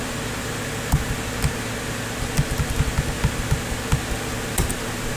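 Computer keyboard keystrokes, sparse and uneven, as a terminal command line is edited. A sharp key click comes at the start, another about a second in and one near the end, with a run of lighter taps in between.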